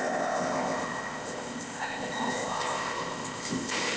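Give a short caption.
Badminton rackets striking a shuttlecock in a doubles rally.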